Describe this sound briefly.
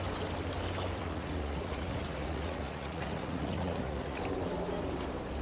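Wind buffeting the microphone: a steady low rumble under a fluctuating wash of outdoor noise.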